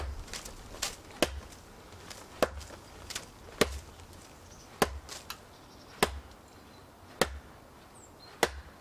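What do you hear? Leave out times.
A mallet striking a blade set into a log of firewood to split it.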